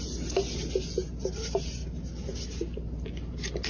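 A body-mist bottle's plastic pump sprayer being pressed: a brief hiss of spray at the start, then faint scattered clicks, with a cluster of sharper clicks near the end. The sprayer is not working well.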